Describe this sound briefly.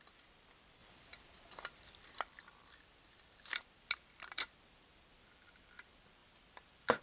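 Sealing sticker being peeled off the lid of a Sakuma Drops tin.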